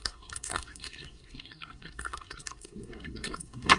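Water poured in a faint trickle and drips into a small clear plastic water dish, with scattered small clicks and a sharper click near the end.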